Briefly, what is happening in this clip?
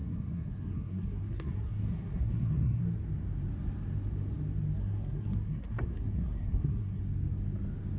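Steady low rumble of a motor vehicle.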